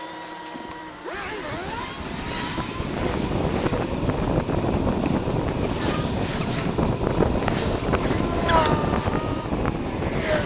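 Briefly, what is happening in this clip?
Wind buffeting the microphone of a camera on a recumbent bicycle as it rides along, with a few brief rising and falling whistles.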